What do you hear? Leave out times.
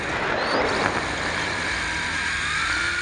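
Electric motors and propellers of a WLtoys V262 quadcopter, heard from its onboard camera. A steady whine whose pitch keeps rising and falling as the throttle changes.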